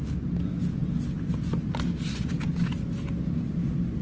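Pokémon trading cards being slid and flicked through the hands: a quick, irregular run of light card snaps and rustles over a steady low hum.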